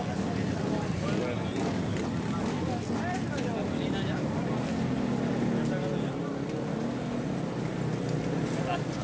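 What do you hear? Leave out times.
Enduro motorcycle engine running with a steady idle.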